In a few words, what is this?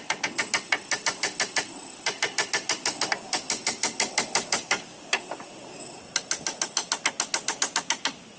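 hammering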